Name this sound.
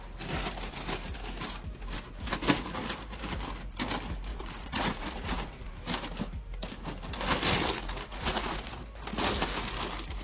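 paper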